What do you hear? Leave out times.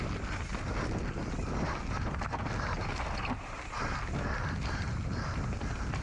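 Enduro mountain bike ridden fast down a trail, heard from the rider's camera: wind rushing over the microphone, tyres on dirt, and the bike clattering over rough ground in quick knocks.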